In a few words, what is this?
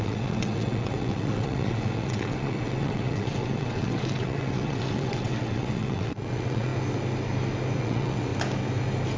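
machine hum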